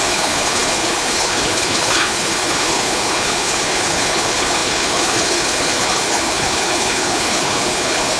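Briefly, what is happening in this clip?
Steady, even hiss and hum of a 2011 Daeyang textile loop steamer running in operation.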